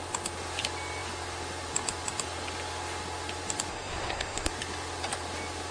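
Computer keyboard keys clicking in short scattered runs as a word is typed, with one sharper click near the end.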